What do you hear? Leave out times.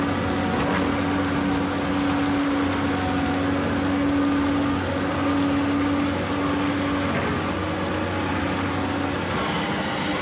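Amphibious backhoe's engine running steadily as the machine moves through the river, a loud continuous mechanical noise with a steady hum.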